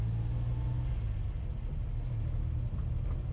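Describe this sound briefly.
1984 Daihatsu Hijet 1000's engine running while driving, heard from inside the cab.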